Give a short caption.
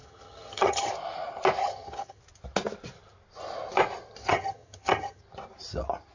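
Kitchen knife chopping vegetables on a cutting board: sharp, irregularly spaced chops, about seven in all, with some softer scraping between them.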